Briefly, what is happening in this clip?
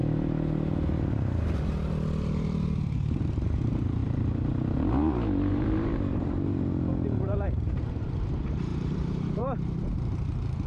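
Dirt bike engine running while riding, a steady drone that rises and falls in pitch a few times as the throttle changes.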